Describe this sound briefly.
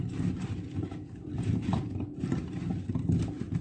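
Hands tossing raw, seasoned chunks of sweet potato and carrot in a glass baking dish: an irregular, continuous clatter and rustle of the pieces knocking together and against the glass.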